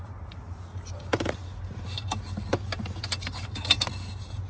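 Wiring harness and plastic dash trim being handled: scattered small clicks, taps and rustles, busiest in the second half, over a steady low hum.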